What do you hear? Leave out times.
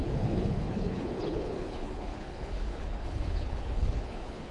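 Distant low rumble of two AV-8B Harrier jets' Pegasus turbofan engines as they approach slowly for a vertical landing, rising and falling in uneven surges.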